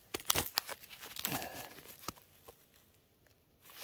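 A few short crunches and clicks of loose gravel and rock chips being disturbed, mostly in the first second and a half and once more a little past two seconds, then a soft rustle near the end.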